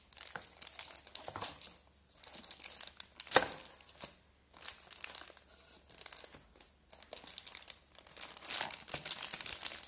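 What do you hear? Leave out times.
Unboxing packaging being handled: a clear plastic accessory bag crinkling and the cardboard box and tray rustling in irregular bursts, with a few sharp clicks.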